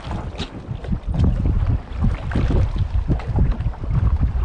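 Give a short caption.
Wind buffeting the microphone, with irregular paddle strokes and water splashing against paddled canoes.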